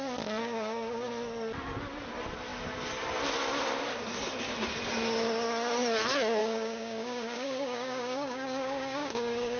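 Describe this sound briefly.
High-revving Toyota Starlet rally car engine, built to rev to 10,000 rpm, driven hard through a run of passes. Its pitch climbs steadily in each gear, drops in a sharp step at each upshift, and falls away between the bursts of acceleration.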